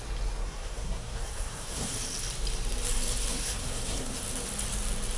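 Shredded-vegetable pancake batter sizzling in hot oil on a nonstick tava. The sizzle grows louder about one and a half seconds in, as a fresh spoonful of batter is spread into the pan.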